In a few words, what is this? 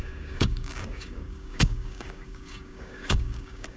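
knocks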